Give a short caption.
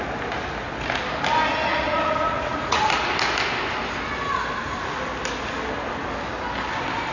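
Ice hockey play in a large arena: several sharp knocks and thuds of pucks and sticks against the boards, under unintelligible shouts from players and spectators.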